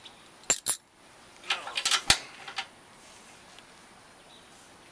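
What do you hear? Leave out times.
Irregular metallic clicks and clinks of a ratchet and socket being fitted onto side-step mounting bolts under a truck, as socket sizes are tried for the right fit.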